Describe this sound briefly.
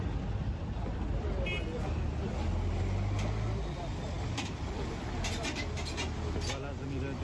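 Busy street sounds: vehicle engines running with a steady low rumble, traffic noise and the voices of people around.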